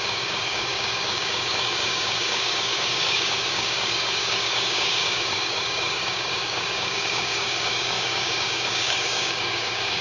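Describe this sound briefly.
Belt grinder running with a steel kitchen-knife blade held against the moving abrasive belt: a steady grinding noise over the machine's even hum.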